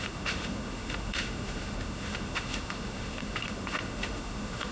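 Tarot cards being shuffled by hand: irregular soft clicks and taps as the cards slide and knock together, with one sharper click about a second in.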